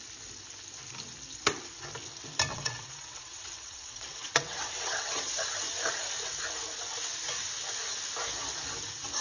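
Onion-tomato masala with spice powders sizzling in a metal karahi as a steel ladle stirs it, with three sharp clinks of the ladle on the pan in the first half. About halfway through the sizzle and stirring grow louder and busier.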